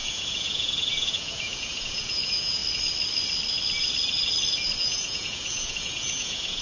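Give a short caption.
Night insects, crickets and the like, chirring steadily in high, pulsed trains that swell and fade.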